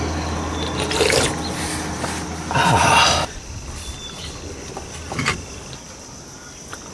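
Steady high-pitched insect buzz over quiet outdoor ambience, with a few brief sipping and handling noises in the first half as a young coconut is drunk from.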